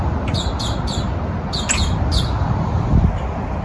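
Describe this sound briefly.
A grackle calling.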